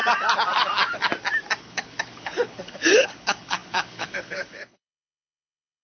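A man laughing in short, breathy snickers, then dead silence from about four and a half seconds in.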